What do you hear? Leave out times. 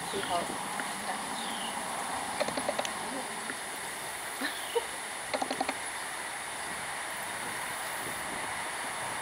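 A hula hoop spinning around an arm, knocking in a few short clusters of rapid clicks.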